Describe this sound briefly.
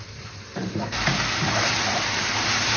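Wooden spatula stirring and scraping minced turkey kefta in a nonstick frying pan, with a few separate scrapes in the first part.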